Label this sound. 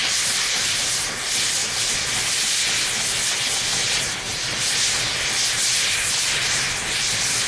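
steam locomotive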